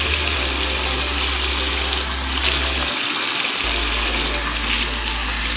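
Water running steadily from a salon wash-basin tap or spray hose during a hair wash, dropping away at the very end.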